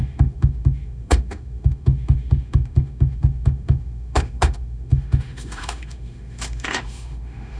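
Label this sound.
stencil dabbing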